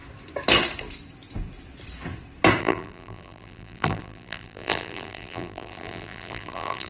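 Metal measuring spoons clinking and tapping against a stainless steel mixing bowl: about six sharp clinks, irregularly spaced, the loudest about a second and two and a half seconds in.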